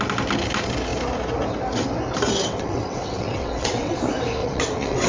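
A quick run of small clicks lasting under a second, then a few scattered light knocks and rustling: objects being handled on a tabletop.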